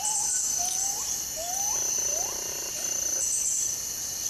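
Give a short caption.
Insects drone steadily at a high pitch.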